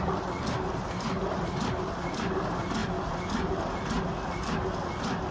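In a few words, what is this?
printing press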